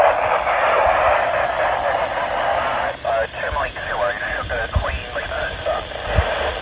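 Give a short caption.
AO-91 satellite's FM downlink through a Yaesu FT-470 handheld's speaker: narrow-band hiss with garbled voices of stations calling through the satellite.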